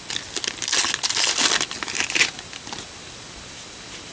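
Foil wrapper of a baseball card pack being torn open and crinkled by hand: a flurry of sharp crackles over about two seconds, which dies away near the middle.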